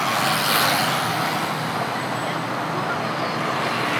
Soundscapes > Urban
Every year there is an event where several thousand people ride their bicycles around the city. This is one of the locations I chose to record, on a downhill near a freeway with some construction and pressure washing so there are various other sounds as well.